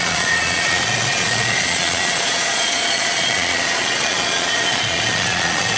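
Vincent screw press running steadily under load: a constant mechanical drone from its electric drive on a variable-frequency drive, with a low hum and a few steady high tones.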